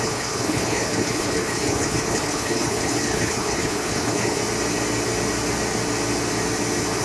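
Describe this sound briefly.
Steady machine hum and rushing noise from an Oxford Plasmalab 133 ICP380 plasma etch system running, the sound of its vacuum pumps and cooling fans, with several low steady hum tones.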